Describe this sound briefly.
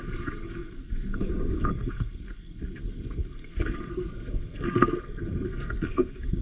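Underwater water noise from a swimming camera: muffled sloshing and gurgling with scattered clicks and a few sharp knocks.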